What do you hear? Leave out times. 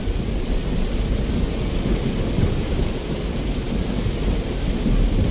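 Heavy rain hitting the roof and windshield of a Daihatsu Terios, heard from inside the cabin while driving, over a steady low rumble of engine and tyres on the wet road.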